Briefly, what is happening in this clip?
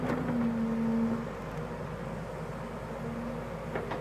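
Caterpillar hydraulic excavator's diesel engine running steadily while the machine digs and piles soil.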